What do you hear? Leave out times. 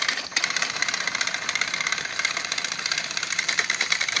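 Two battery-powered toy Thomas and Percy engines pushing head to head on plastic track, their small electric motors and gearboxes whirring with a steady rattle.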